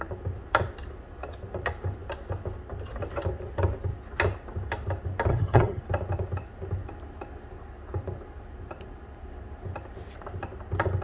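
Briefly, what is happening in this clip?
A screwdriver with a T10 Torx bit turning out a small screw from the back of a Tesla Wall Connector faceplate, making a run of irregular small clicks and ticks.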